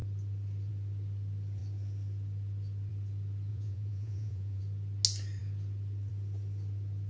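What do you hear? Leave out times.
A steady low hum.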